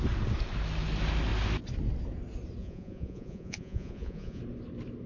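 Boat outboard motor running under way, with a loud rush of wind and water over a steady low engine hum, which cuts off abruptly about one and a half seconds in. After that comes a quieter background with a few light ticks and one sharp click about three and a half seconds in, as a baitcasting reel is handled.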